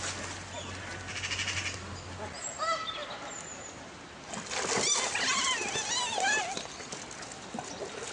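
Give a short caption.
Heron giving harsh honking squawks as an otter attacks and bites it.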